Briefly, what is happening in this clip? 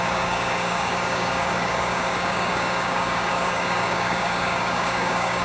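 Heat gun running: a steady rushing hiss from its fan with a low electric hum.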